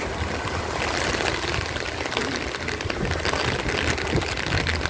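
Steady rain falling on a wet street, a dense patter of drops that gets a little heavier about a second in.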